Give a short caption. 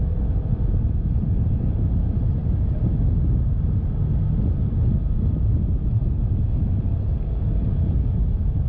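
Polaris Ranger 1000 side-by-side's engine running steadily, with a heavy low rumble.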